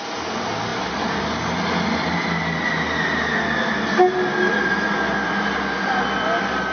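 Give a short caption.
Diesel multiple unit trains running through a station.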